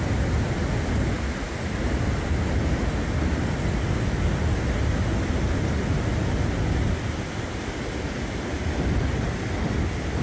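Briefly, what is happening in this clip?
The Neckar in flood: fast, high water rushing and churning, with wind buffeting the microphone.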